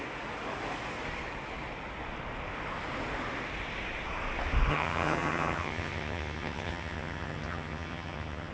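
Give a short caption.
Street traffic noise with wind buffeting the microphone.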